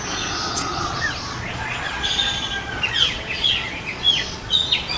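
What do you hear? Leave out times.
Outdoor birds chirping irregularly.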